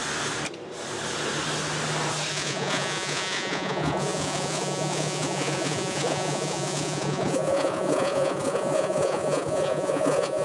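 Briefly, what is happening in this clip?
High-speed bandsaw running, its 1-inch, 3-teeth-per-inch blade moving at about 3,000 feet per minute with no blade guides, under a steady hum.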